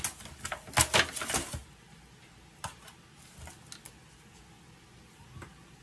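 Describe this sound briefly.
Disposable aluminium foil pan crinkling and clattering as a rack of raw pork ribs is flipped over in it.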